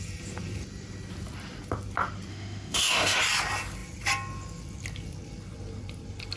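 Metal slotted skimmer working in a metal wok as fried tomatoes, shallots and garlic are scooped out of the oil. Two sharp clinks about two seconds in, a short scrape about a second later, then one more clink that rings briefly.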